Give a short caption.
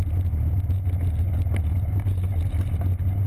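Bicycle rolling fast over a wooden boardwalk, picked up through the seat post by a GoPro Hero 2 in its housing: a loud, steady low rumble of vibration, with frequent small clicks and knocks as the tyres cross the planks.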